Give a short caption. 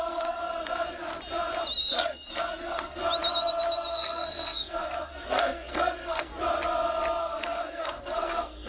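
A large crowd of protesters chanting and shouting slogans together.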